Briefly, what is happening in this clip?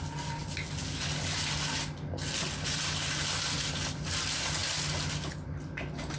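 A child slurping spaghetti noodles close to the microphone.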